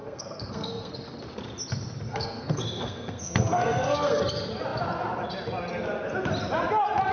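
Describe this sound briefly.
Basketball dribbled on a hardwood gym floor, with scattered players' shouts echoing in a large gymnasium.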